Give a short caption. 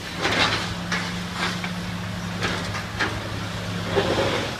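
High-reach demolition excavator's diesel engine running steadily, with irregular knocks and clatter of brick and debris as the boom's attachment breaks into the brick building.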